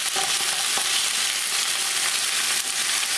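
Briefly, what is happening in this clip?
Turkey carcass pieces sizzling steadily as they brown in oil in a nonstick skillet, with a few sharp clicks as tongs move the pieces against the pan.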